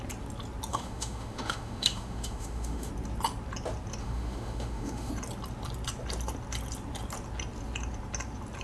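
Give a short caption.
Close-miked mouth sounds of sipping bubble tea through a wide straw and chewing the chewy tapioca pearls: scattered wet clicks and smacks.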